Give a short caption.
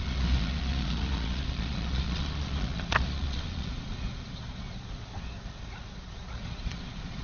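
Distant tractor engine working under load as it pulls a two-furrow plough: a low, steady rumble.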